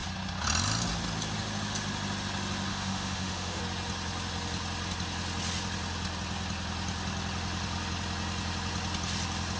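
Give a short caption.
Farmall Cub's four-cylinder flathead engine idling steadily.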